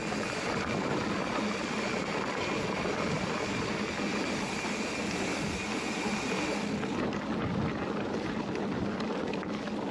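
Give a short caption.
Mountain bike rolling along a gravel trail: a steady rush of tyre noise and wind on the microphone, with occasional small knocks and rattles from the bike over bumps.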